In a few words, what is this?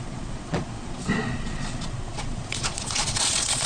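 card wrapper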